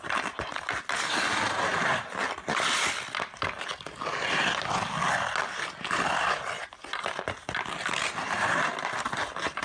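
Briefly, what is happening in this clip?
Hockey skate blades scraping and carving on rink ice, with frequent sharp clacks of a stick on a puck during stickhandling, some of them much louder.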